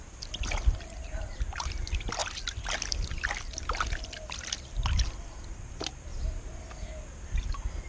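Water swirling and sloshing in a gold pan, with sand and gravel rattling and many irregular sharp clicks, as concentrates are panned down by hand.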